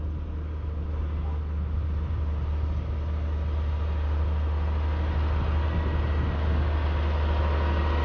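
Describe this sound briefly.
Caterpillar 120H motor grader's diesel engine running steadily under load.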